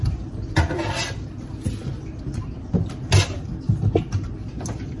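Light kitchen handling noises at a wooden cutting board: scattered clicks and knocks of utensils and vegetables, with a short scraping sound about a second in and another a little past three seconds.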